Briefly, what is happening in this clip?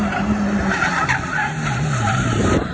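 Race car passing close on the circuit: its engine note falls.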